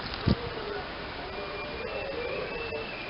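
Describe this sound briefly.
Small bird bathing in a shallow water dish.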